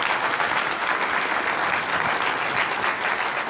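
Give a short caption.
Audience applauding.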